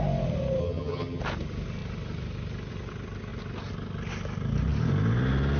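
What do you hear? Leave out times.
Nissan Patrol Y61's 3.0-litre diesel engine revving up and down in four throttle bursts, its pitch rising and falling each time, with steadier running between.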